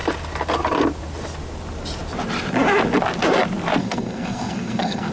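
Folding portable solar panel being packed away: faint rustling and zipping of its fabric case, with a sharp click about four seconds in.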